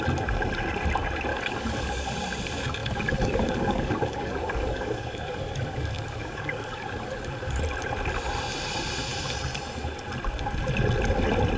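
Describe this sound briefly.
Underwater ambience through a camera housing.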